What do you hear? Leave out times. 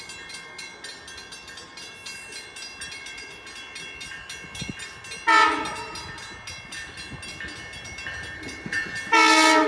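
Long Island Rail Road push-pull train approaching with its C3 cab car leading, sounding its horn in four blasts (long, long, short, long), the standard grade crossing signal, the last blast the loudest.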